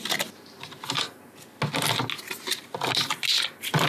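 Plastic food-dehydrator trays clicking and clattering as they are lifted and handled, mixed with the dry crackle of dehydrated quail being picked off the mesh. The clicks come in irregular clusters.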